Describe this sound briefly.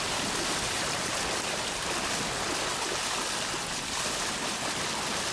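Steady rush of moving water, an even wash of sound.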